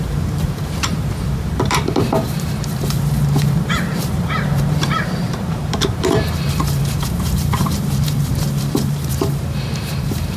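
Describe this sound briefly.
Scattered clicks and taps of a screwdriver turning and seating the cylinder-head screws on an oilless pancake air compressor, over a low steady hum.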